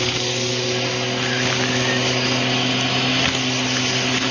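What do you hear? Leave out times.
Bissell vacuum running steadily with its crevice tool, a steady motor hum under a high whine, sucking up gritty dirt, fluff and confetti off carpet with debris crackling through the nozzle.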